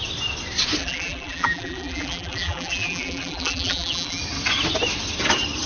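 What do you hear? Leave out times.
Small birds chirping on and off in the background, with scattered scrapes, taps and knocks from hands working a concrete planter and sand in a plastic tub.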